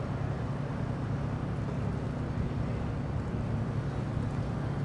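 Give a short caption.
Vehicle engine idling, a steady low hum.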